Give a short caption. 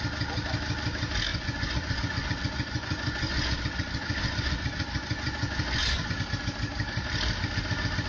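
Bare Universal tractor engine running on a test stand out of its chassis.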